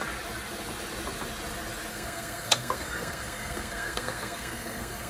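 Chicken drumsticks sizzling with a steady hiss in a steel pot as they are stirred with a wooden spoon; the spoon knocks sharply against the pot once about two and a half seconds in, with a few lighter taps after.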